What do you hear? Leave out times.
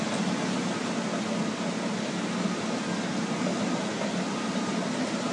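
Diesel bulldozers and loaders running as they spread sand on the beach, a steady engine hum.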